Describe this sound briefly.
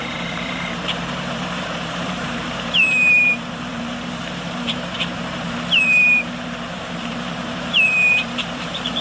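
Red-winged blackbird calls.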